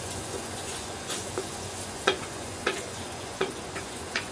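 Wooden spatula stirring tomato sauce and seasoning paste in a stainless steel wok, with a steady frying sizzle and repeated short clicks and scrapes of the spatula against the pan.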